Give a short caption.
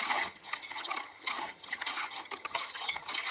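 Thick green slime being squeezed and kneaded by hand, giving a dense, irregular crackling of many small pops and clicks.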